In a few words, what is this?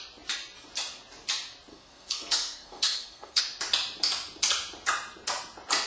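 lip smacking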